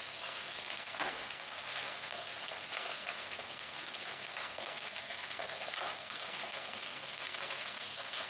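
Sea bream fillets frying skin-side down in olive oil in a very hot pan: a steady high sizzle with scattered crackles and a few louder pops.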